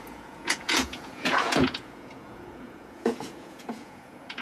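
Kitchen drawer in a Frankia Yucon campervan being pulled open: a few short knocks and clicks from the drawer and its runners, the loudest just under two seconds in, then a few light ticks near the end.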